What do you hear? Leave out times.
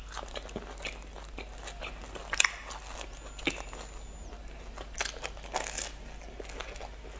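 Close-miked biting and chewing of a deep-fried, breadcrumb-coated red bean paste bun: repeated crisp crunches of the fried crust, over a steady low hum.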